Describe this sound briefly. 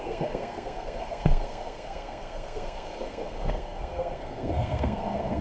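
Scuba diver breathing through a regulator, heard muffled through an underwater camera housing.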